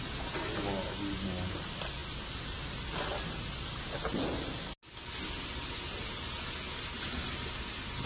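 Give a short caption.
Steady hiss of commercial kitchen background noise, with faint voices now and then.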